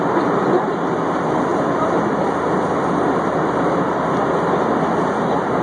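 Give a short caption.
Steady cabin noise of an airliner in flight: the even rush of the engines and airflow heard from inside the passenger cabin.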